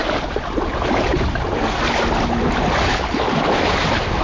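River water rushing, with wind buffeting the microphone.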